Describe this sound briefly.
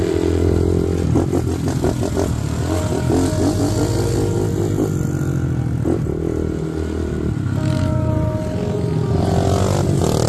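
Several small dirt-bike engines running as they ride, the throttles opened and closed so that the pitch rises and falls.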